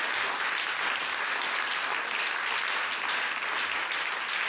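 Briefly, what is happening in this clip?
Audience applauding steadily, a dense even clapping that holds throughout.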